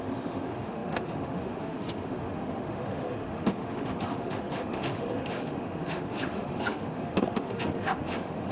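A perforated metal ladle stirring thick curry in a pot, clicking and scraping against the pot many times in the second half, over a steady rushing background noise.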